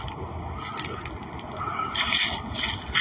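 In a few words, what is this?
footsteps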